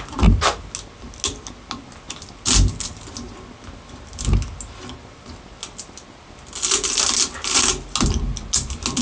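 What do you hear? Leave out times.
Two screwdrivers prying copper windings out of an unvarnished electric-motor stator: scattered clicks and knocks of steel on the stator and wire.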